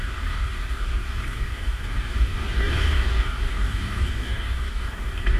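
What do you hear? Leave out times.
Motorcycle engine running at low speed, a steady low rumble throughout.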